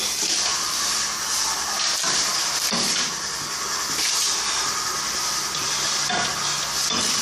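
Scattered short knocks and clinks at a fireplace as paper is fed into a small wood fire, about seven over several seconds, over a steady hiss.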